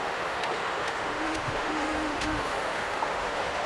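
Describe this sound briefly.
Shallow, fast mountain river rushing steadily over stones, with a few faint splashes as a person wades through it.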